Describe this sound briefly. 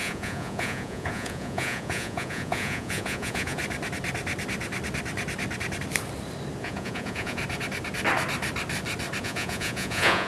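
Felt-tip marker rubbed quickly back and forth on paper, colouring in a shape: faint, rapid scratching strokes.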